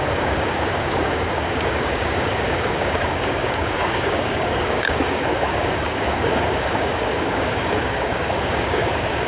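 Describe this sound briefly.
Shallow creek riffle running over rocks: a steady rush of water. A few short, sharp clicks are scattered through it.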